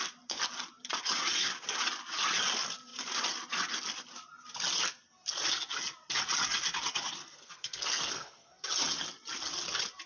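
Hand trowel scraping and rubbing across a freshly cast wet concrete slab while smoothing its surface, in repeated uneven strokes with short pauses.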